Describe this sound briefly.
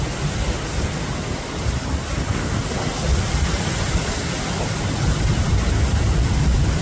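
Strong gusty wind buffeting the phone's microphone: a loud low rumble that swells and eases in gusts over a steady hiss.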